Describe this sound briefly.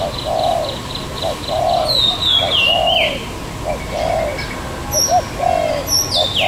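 A dove cooing.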